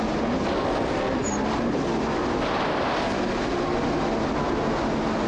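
Yamaha GP1800R SVHO jet ski's supercharged four-stroke engine running steadily while cruising, its engine note mixed with a steady rush of water and wind.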